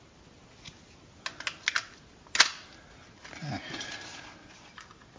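Small plastic clicks and taps of batteries being fitted into a toy radio-controlled car's battery compartment, with one sharper snap about two and a half seconds in, then a brief rustle of handling.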